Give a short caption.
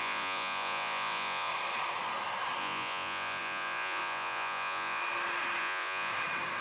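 Jet engines of a Boeing 747 freighter on the runway, running loud and steady with a high whine over a broad roar.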